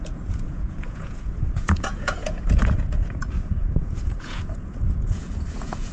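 Footsteps on rough mountain ground, with a cluster of sharp knocks and scrapes about one and a half to two and a half seconds in over a steady low rumble.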